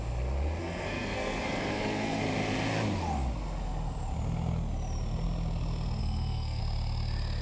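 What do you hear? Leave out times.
Toyota Land Cruiser 70-series engine pulling through deep snow.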